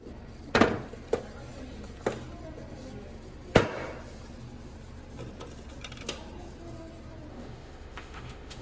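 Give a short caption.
A coin-operated drink dispenser in use.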